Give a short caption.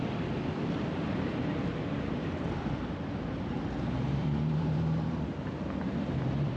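City street ambience.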